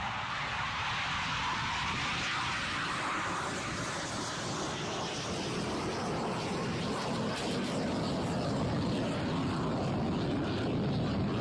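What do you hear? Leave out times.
Military jet aircraft engines.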